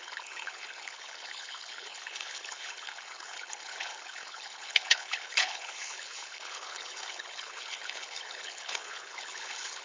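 A small stream trickling steadily. About halfway through come a few sharp clicks from a lighter being struck to light a wood stove.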